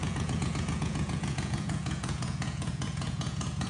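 Harley-Davidson V-twin motorcycle engine idling with a steady, even pulsing beat.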